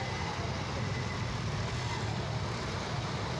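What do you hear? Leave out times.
Road traffic noise with heavy truck engines running, a steady dense rumble.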